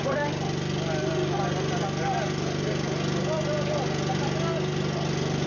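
Ride-on lawn mower's engine running steadily, with people talking over it.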